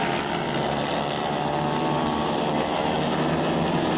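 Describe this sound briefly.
Racing kart engines running hard, their pitch rising and falling continuously as the karts lap the track. Several kart engines overlap at once.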